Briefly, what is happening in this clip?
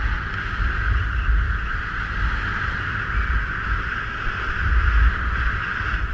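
Snowboard sliding over packed snow with a steady hiss, mixed with wind buffeting the rider-worn camera's microphone as a fluctuating rumble.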